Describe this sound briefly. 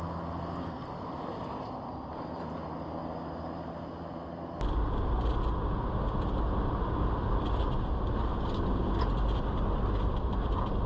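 Toyota Land Cruiser 80 series driving through a cone lane-change course.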